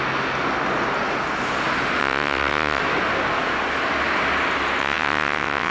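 Boeing 767-300ER's jet engines running at taxi power as the freighter rolls past, a steady even rush with a faint low hum underneath.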